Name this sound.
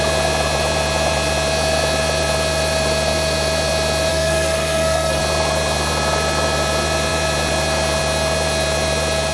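hum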